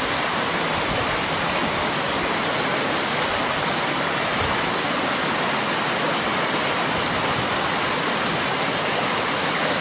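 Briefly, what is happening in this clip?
Mountain stream water rushing over rocks in a steady, unbroken wash.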